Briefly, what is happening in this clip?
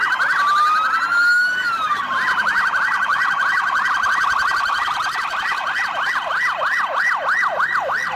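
Several police car sirens sounding at once. Slow rising and falling wails open.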